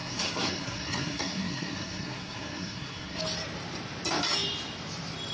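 Metal kitchen utensils clinking a few times, loudest about four seconds in, over a steady background hiss.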